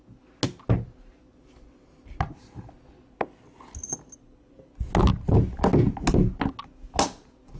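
A black hard-shell carrying case being handled and shut: a few scattered taps and clicks, then a quick run of hard thunks and clicks from about four and a half seconds in as the lid is closed.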